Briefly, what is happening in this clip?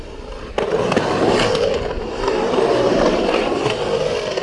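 Skateboard wheels rolling on a concrete bowl, a steady rumble that swells and fades.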